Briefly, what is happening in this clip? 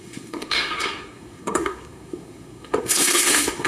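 Hard toy containers clicking and clacking as they are handled and opened.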